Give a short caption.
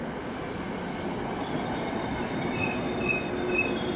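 NJ Transit commuter train pulling into the station: the rumble of the passing passenger cars grows louder.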